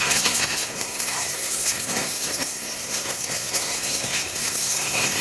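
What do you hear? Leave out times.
High-pressure water jet from a pressure washer lance spraying steadily against a metal trolley, a continuous hiss and spatter as it blasts off stuck-on cement.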